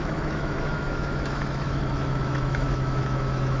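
Electric bike motor running steadily under load up a hill: a constant low hum with a faint high whine that comes in about half a second in, over wind and tyre noise.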